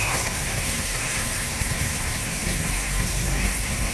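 Heavy rain falling steadily, a constant hiss, with a low rumble of road traffic underneath.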